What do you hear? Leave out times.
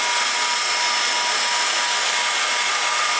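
Brushed vacuum cleaner motor, fitted with homemade ceramic ball bearings greased with graphite, running off a bench power supply at 80 volts.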